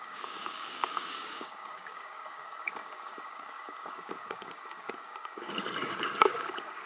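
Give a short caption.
Scuba diver breathing through a regulator underwater.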